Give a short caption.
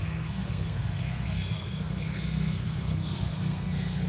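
Tropical forest ambience.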